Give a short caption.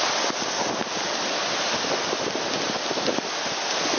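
Storm surf on a monsoon-rough sea: waves breaking and foam churning along the shore in a steady, continuous rush.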